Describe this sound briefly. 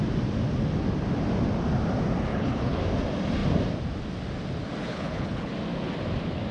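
Heavy ocean surf breaking and washing around the shallows at the water's edge, a continuous rushing noise.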